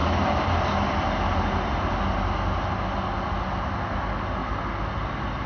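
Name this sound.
tram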